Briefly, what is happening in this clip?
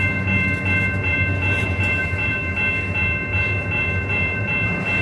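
Freight train rolling past: a steady low rumble of the cars with several constant high-pitched tones held over it.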